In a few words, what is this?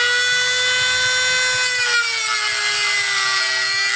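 rotary tool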